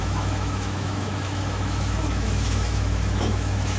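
Steady low mechanical hum with a faint hiss over it, the running of the exhaust ventilation above a teppan griddle. The hum sets in just after the start.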